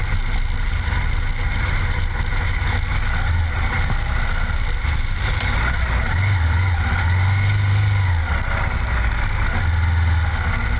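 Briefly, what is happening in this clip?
Honda Varadero motorcycle engine running as it rides a muddy dirt trail, with heavy wind rumble on the helmet-mounted microphone.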